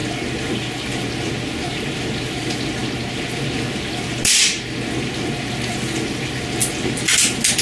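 A single shot from an Air Arms S410 .22 calibre PCP air rifle about halfway through: one short, sharp crack. A few quick, light metallic clicks follow near the end.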